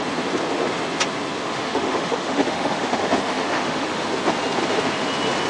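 521 series electric train running on the line, heard from inside the front car: steady running noise with scattered clicks of the wheels over the rails, one sharp click about half a second in.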